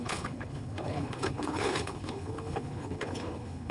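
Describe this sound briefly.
Sharp plastic clicks and taps, a dozen or so at uneven intervals, as fingers move and fit the white plastic parts of an Epson L360 printer's paper-feed mechanism, over a steady low hum.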